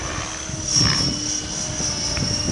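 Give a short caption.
Radio-controlled model helicopter flying and manoeuvring overhead.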